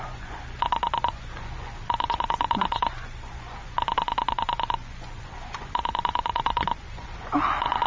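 Rotary telephone dial pulsing: six quick runs of clicks at about ten a second, each run one dialled digit, as a telephone number is dialled.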